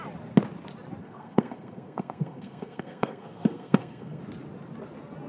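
Fireworks exploding in the sky: a string of sharp bangs, irregular but roughly a second apart, the loudest about half a second in and again near three and a half seconds in.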